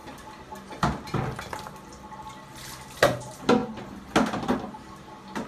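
Water splashing and dripping in a bathroom basin around a wet French bulldog being bathed. There are several sharp, loud splashes or knocks, one pair about half a second in and a cluster between two and a half and four and a half seconds in.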